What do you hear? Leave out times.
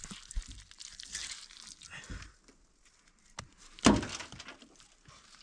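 A few separate knocks and thuds.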